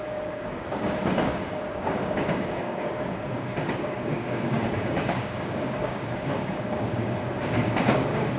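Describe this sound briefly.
Running sound of an Odakyu 8000 series car with field-chopper control, its wheels clacking over the joints of jointed rail at speed.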